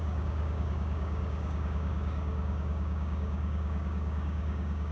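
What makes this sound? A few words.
diesel locomotive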